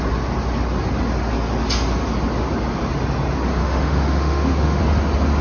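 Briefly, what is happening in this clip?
Water well drilling rig's engine and power unit running steadily on test, a loud drone with a deep low hum.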